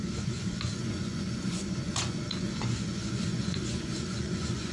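Wooden rolling pin rolling out a potato-stuffed paratha on a floured board: a steady low rolling rumble with a few light clicks.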